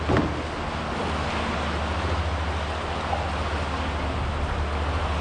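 Wind buffeting the microphone over choppy water lapping around concrete pier pilings, a steady low rumble with a couple of brief knocks right at the start.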